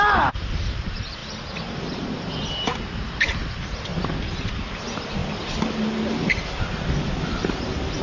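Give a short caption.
Tennis balls struck by rackets and bouncing on a hard court during a rally.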